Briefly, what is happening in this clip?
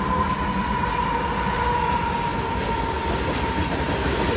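Railroad crossing bells clanging.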